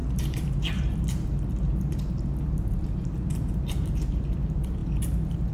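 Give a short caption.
A person eating spicy instant noodles: wet chewing and slurping, with short sharp mouth clicks and smacks scattered through. A steady low hum runs underneath.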